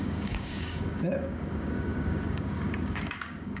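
A magnetic nori clip is handled and set against the aquarium glass, making a few light clicks and taps. A short voice sound comes just after a second in, and a steady background noise runs underneath.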